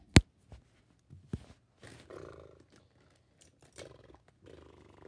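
Two sharp, very loud taps right at the phone's microphone at the start, then a few faint, short low vocal sounds.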